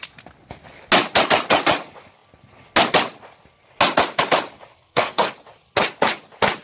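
A Freedom Gunworks 9mm Major open-class pistol firing several rapid strings of shots, pairs and runs of four or five, with short pauses between them.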